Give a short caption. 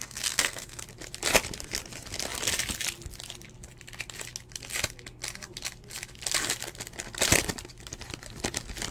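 Trading card pack wrappers crinkling and tearing as packs of basketball cards are opened by hand, with the cards rustling as they are handled, in irregular crackles.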